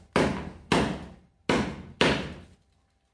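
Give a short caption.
A large bushcraft knife chopping into a tree branch: a run of lighter chops.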